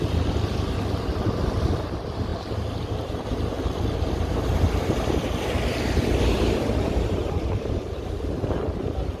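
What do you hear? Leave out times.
Wind rushing over the microphone mixed with the steady rumble of a moving vehicle travelling along a rain-wet road.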